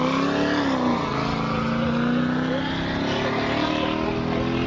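Race car engine accelerating hard: the revs climb, drop sharply about a second in as it shifts up, then hold a steady note as the car moves off.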